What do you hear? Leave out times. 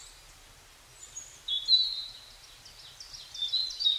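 Songbirds singing: a string of varied chirping phrases and fast trills.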